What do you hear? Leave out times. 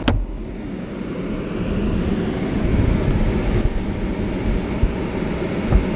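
Steady low outdoor rumble, mostly wind buffeting the microphone.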